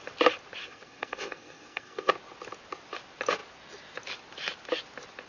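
Light, irregular taps and scuffs of an ink pad being dabbed and rubbed along the edges of small painted craft pieces.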